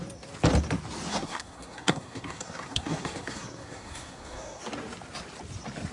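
Outdoor background of people moving about, with a loud thump a little under a second in, a sharp click about two seconds in and a brief high chirp about three seconds in.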